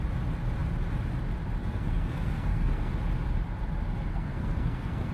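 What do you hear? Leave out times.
Jeep Wrangler driving at road speed with the windows down: a steady, low rush of wind buffeting through the open cabin over the vehicle's road noise.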